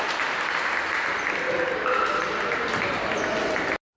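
Crowd noise and voices in an indoor basketball gym during play, with short sharp sounds from the court, cutting off suddenly near the end.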